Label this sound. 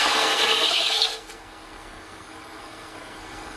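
lathe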